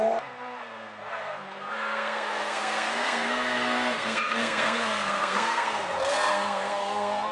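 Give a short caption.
Rally cars driven hard on a twisting tarmac road, passing one after another: the engines rev up and down as the drivers work the throttle and shift gears through the bends.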